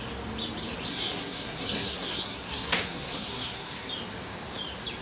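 Small birds chirping in short, repeated calls over a steady low background rumble, with one sharp click about three seconds in.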